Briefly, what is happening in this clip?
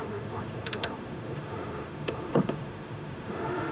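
Scattered metallic clicks and taps of a ratchet and wrench on rear brake caliper bolts as they are tightened to 20 foot-pounds.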